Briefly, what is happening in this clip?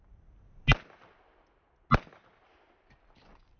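Pistol shots in a practical shooting stage. There are seven shots, some in quick pairs.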